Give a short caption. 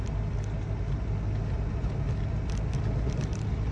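In-cab driving noise of a Land Rover Defender 90 300Tdi: its 2.5-litre four-cylinder turbodiesel runs steadily under way with road noise, and a few faint clicks come and go.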